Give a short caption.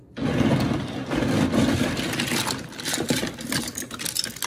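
A hand swishing plastic LEGO bricks around in a plastic tub of soapy water.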